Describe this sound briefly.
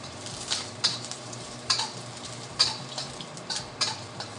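Garlic, Sichuan peppercorns and dried chili peppers sizzling in hot oil in a carbon steel wok.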